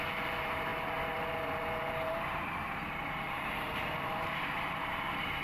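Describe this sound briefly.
JCB backhoe loader's diesel engine running steadily under the operator's control.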